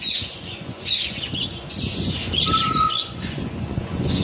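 Several budgerigars chirping and chattering in quick, repeated bursts, with one short steady whistle near the middle, over a constant low rumble.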